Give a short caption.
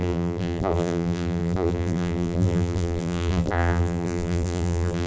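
French toast frying in butter in a non-stick skillet: a low, steady sizzle broken by scattered light clicks and taps as a spatula nudges the slices.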